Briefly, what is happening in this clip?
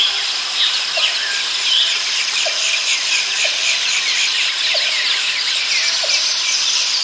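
Forest ambience.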